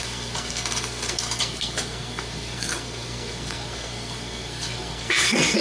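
Light clicks and ticks of fingers picking at fried chicken and food on plates, with people eating by hand, over a steady low hum. Near the end comes a brief, loud burst of a voice.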